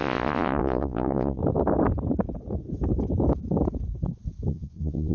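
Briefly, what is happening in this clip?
Wind buffeting the microphone.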